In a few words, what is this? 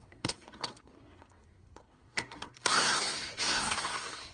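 nut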